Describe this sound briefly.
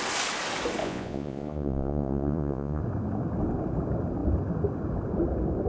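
Water splashing and churning at the surface in several surges as a tiger shark attacks a sea turtle.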